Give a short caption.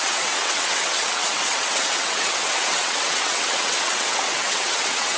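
Steady rain falling, an even hiss with no thunder claps.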